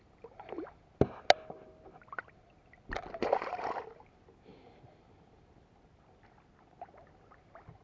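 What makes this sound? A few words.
fish splashing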